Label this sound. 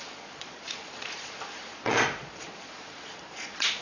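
drill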